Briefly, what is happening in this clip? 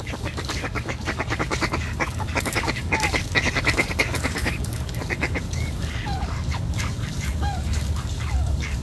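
A flock of mallards quacking and calling, many short calls dropping in pitch, mixed with frequent short clicks and taps. A low rumble runs underneath.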